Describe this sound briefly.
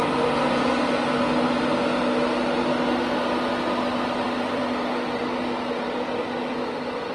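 LNER Class 91 electric locomotive powering away from a standstill with its train.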